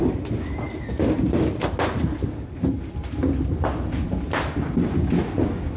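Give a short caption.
A massive fireworks barrage: a continuous low rumble of explosions, broken by frequent sharp bangs and cracks at irregular intervals.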